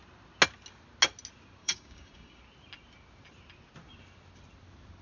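Metal tools knocking together as they are handled in a pile of tools and scrap wood: four sharp, ringing metallic clanks about half a second apart, then a few lighter knocks.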